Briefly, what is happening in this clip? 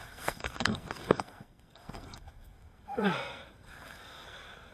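A climber coming down a tree.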